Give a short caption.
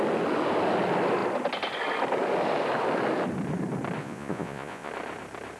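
Skateboard riding a vert ramp.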